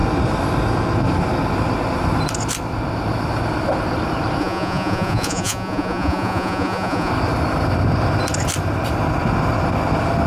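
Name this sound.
camera shutter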